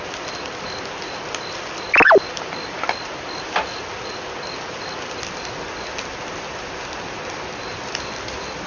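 Beef sizzling on a wire grill grate over charcoal: a steady hiss with a few scattered crackling pops. About one and a half seconds in, a short, loud squeak falls quickly in pitch.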